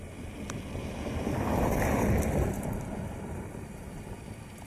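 BMW X3 passing by at speed on a gravel track, its engine and tyres on loose gravel making a rushing noise that swells to its loudest a little after two seconds in, then fades as it drives away.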